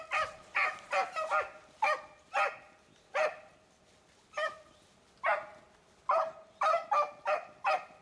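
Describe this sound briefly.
Beagles baying on a rabbit's scent trail: a run of short, repeated hound calls from several dogs.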